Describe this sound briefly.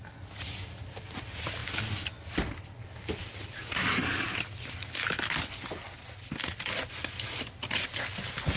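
Cardboard carton being cut open with a utility knife and its flaps pulled open: tape slitting, cardboard scraping and rustling, with a few sharp knocks.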